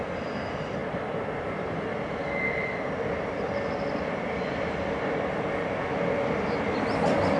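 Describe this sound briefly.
SNCF BB 27072 electric locomotive hauling a long train of car-carrier wagons, its running noise growing steadily louder as it approaches, with short high-pitched wheel squeals from the curve now and then.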